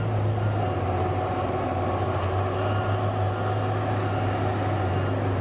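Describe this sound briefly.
Tigercat LX830D tracked feller buncher's diesel engine running steadily under load.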